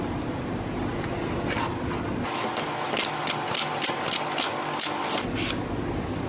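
Pages of a paperback book being handled and turned, with a quick run of about a dozen sharp paper ticks in the middle, over a steady low room hum.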